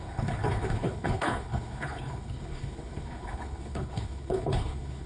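Light clicks and knocks of a Honda-clone engine's crankcase cover being worked down over its locating pins and crankshaft, the sharpest knock about one and a half seconds in and another near the end.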